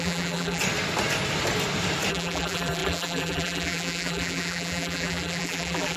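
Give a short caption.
A passenger train of double-deck coaches hauled by a CFR Class 40 electric locomotive rolls past with a steady rumble.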